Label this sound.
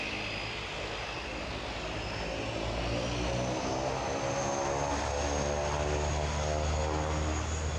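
turboprop airplane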